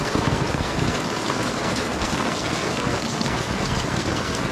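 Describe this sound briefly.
Heavy rain falling steadily on roofs and a wet concrete alley, with runoff pouring off the eaves and splashing.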